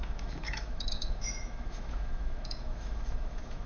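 Computer mouse buttons clicking: a few scattered clicks and quick pairs of clicks, over a low steady hum.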